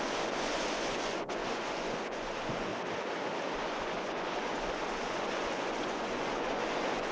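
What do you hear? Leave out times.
Steady rushing noise of storm-driven floodwater.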